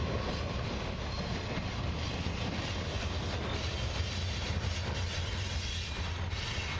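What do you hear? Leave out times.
Freight cars of a long mixed freight train rolling past, with a steady rumble and clatter of steel wheels on the rails from the covered hoppers and tank cars at the tail of the train.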